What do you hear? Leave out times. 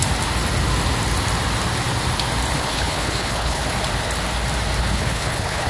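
Heavy rain falling steadily onto standing water on a flooded paved courtyard: a dense, even hiss with scattered sharp drop taps.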